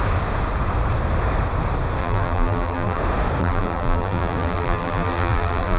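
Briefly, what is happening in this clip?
Steady rush of wind over the microphone together with the rumble and hiss of tyres from a vehicle travelling along a wet tarmac road.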